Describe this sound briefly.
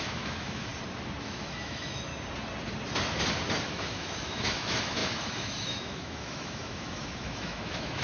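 Autorack freight cars rolling past with a steady rumble of steel wheels on rail.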